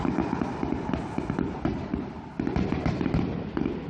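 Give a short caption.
Aerial fireworks display: shells bursting one after another, with bangs and crackling in a near-continuous barrage.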